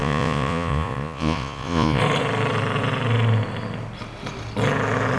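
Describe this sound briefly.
Cocker spaniel growling in long, low, continuous rumbles, one after another with only short breaks for breath. This is resource guarding: she is warning someone away from her toy ball.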